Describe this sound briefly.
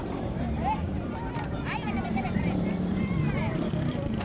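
Crowd of marchers talking and calling out over one another, with motorcycle engines running among them.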